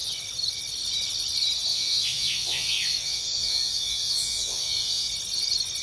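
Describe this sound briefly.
A steady, high-pitched chorus of insects.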